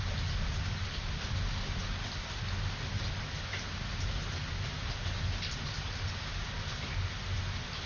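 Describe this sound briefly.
Summer thunderstorm: steady heavy rain hissing.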